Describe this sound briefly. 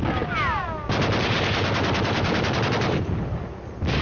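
Rapid battle gunfire: rifles and machine guns firing in dense overlapping volleys.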